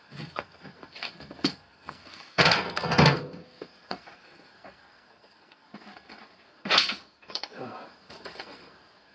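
Footsteps crunching and scuffing over loose rock rubble, with scattered knocks of rock on rock. The loudest is a clattering scrape about three seconds in; a sharp knock follows about seven seconds in.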